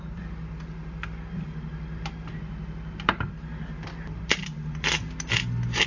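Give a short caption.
A chef's knife cuts a block of tofu.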